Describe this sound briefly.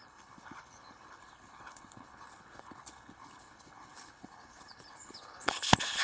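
A ridden horse's hooves striking grass as it moves around the paddock, soft irregular thuds.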